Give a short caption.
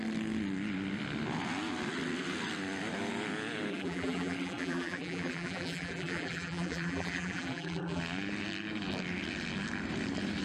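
MX2-class motocross bikes racing. Their engines rev up and drop back over and over as the riders accelerate, shift and roll off, with several engines overlapping.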